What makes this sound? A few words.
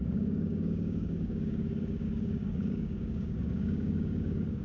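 ATV engine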